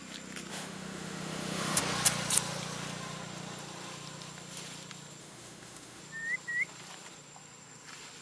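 Outdoor tree-canopy ambience: a rushing sound swells and fades over a few seconds, with a few sharp clicks at its loudest. Two short rising chirps come about two-thirds of the way through, over a thin steady high-pitched tone.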